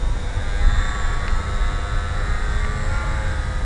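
Wind rumble on the microphone under the faint high whine of a WLtoys F939 Pole Cat micro RC plane's electric motor and propeller, rising slightly in pitch.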